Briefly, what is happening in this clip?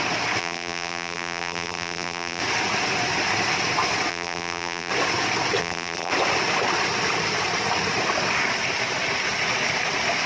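Water pouring steadily from a pipe onto a muddy bank, with small splashes from hands working in the shallow water.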